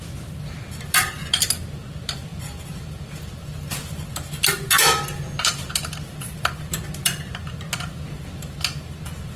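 Small metal clicks and clinks as the motorized bicycle's rear sprocket and its mounting hardware are handled and fitted at the wheel hub, irregular, with the loudest clatter about four and a half seconds in. A faint steady low hum lies underneath.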